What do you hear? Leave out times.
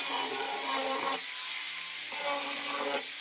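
A handheld electric sanding tool with a round pad running against pine boards: a high motor whine over rough sanding noise that eases and picks up as the pad is pressed and moved.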